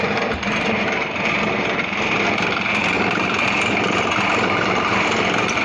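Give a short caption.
Homemade pedestal drill press running: its electric motor keeps a steady hum with a fast, continuous rattle from the machine.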